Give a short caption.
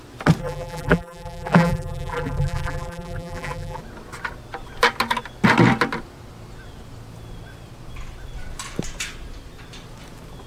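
Plastic 5-gallon buckets and potting soil being handled: rustling as soil is tipped out and sorted through in a wheelbarrow.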